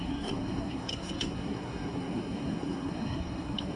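Metal sub-transmission parts, a gear and its shim, clicking and clinking as they are handled and fitted onto a shaft. There are a few scattered light taps, the sharpest about one and a half seconds in, over a steady background hum.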